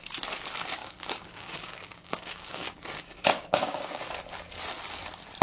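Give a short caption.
Plastic courier mailer crinkling and tearing as it is slit open with a utility knife and pulled apart: irregular rustling with sharp crackles.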